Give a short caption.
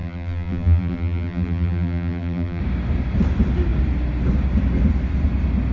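Steady low rumble of a moving road or rail vehicle heard from inside it, with a few light clicks and rattles.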